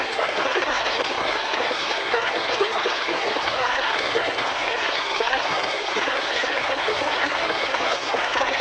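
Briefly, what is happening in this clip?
Small waterfall: water pouring and splashing in a steady, unbroken rush that is bright and hissy, with little deep rumble.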